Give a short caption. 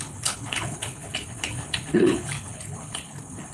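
Two people eating mughlai paratha and ghugni by hand.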